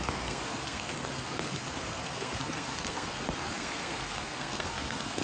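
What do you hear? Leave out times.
Steady rain falling: an even hiss with scattered sharp drop taps.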